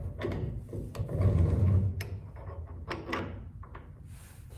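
Metal parts of a RANS S-21 tailwheel assembly being handled and fitted by hand: a series of clicks and knocks, with a heavier low thump between one and two seconds in.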